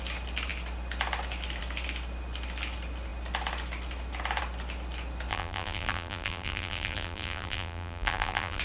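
Typing on a computer keyboard: quick runs of key clicks with short pauses between them, over a steady low hum.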